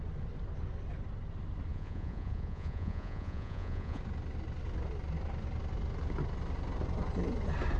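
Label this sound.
boat engine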